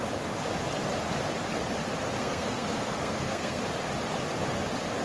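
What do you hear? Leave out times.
Fast, shallow mountain stream rushing and splashing over rocks and boulders: a steady, even noise of running water.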